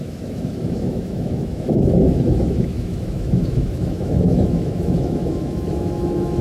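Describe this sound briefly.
Thunder rumbling in a rainstorm.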